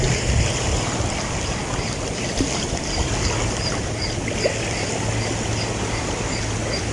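Outdoor waterside ambience: a steady wash of wind and water noise with a low steady hum underneath, like a distant boat motor, and faint, evenly repeating high ticks.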